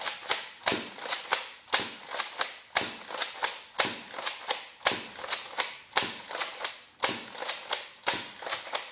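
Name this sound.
toy blaster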